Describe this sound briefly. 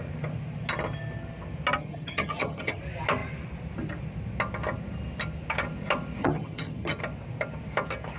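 Scattered metallic clicks and clinks of hand tools while a replacement oxygen sensor is fitted and tightened into the exhaust from below.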